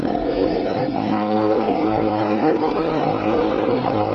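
Nippi trike's engine pulling away at full throttle: its pitch rises over about the first second, then holds a steady high note, easing slightly near the end.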